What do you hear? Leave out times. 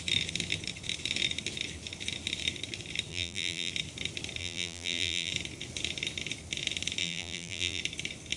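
Small battery-powered gear motor of a drawing robot running, with a faint, steady rattle as it drives the machine around the paper.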